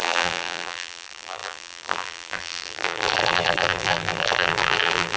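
Small wooden table on caster wheels being rolled across a laminate floor: a rattling rumble for nearly three seconds, starting about two and a half seconds in. A softer scuffing comes first, near the start.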